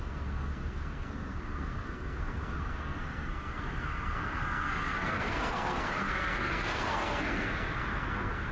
Soška cesta, Solkan, Slovenia - Road from Nova Gorica to Plave, near Solkan dam
Beside main road from Nova Gorica to Plave, near Solkan dam.
Recorded with Lom Uši Pro, Olson Wing array.
Slovenija, 8 October 2020, 10:04